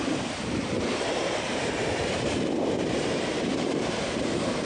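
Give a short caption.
Ocean surf breaking and washing up a beach in surging swells.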